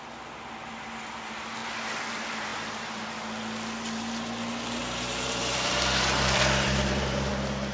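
A motorcycle drives past on a wet road, its engine and the hiss of its tyres growing to a peak about six to seven seconds in, with the pitch dropping as it goes by.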